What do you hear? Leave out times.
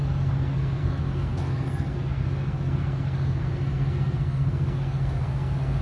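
A steady low engine drone holding one pitch.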